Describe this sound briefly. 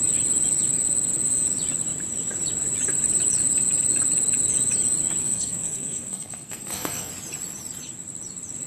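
Steady, unbroken high-pitched trill of insects, like crickets.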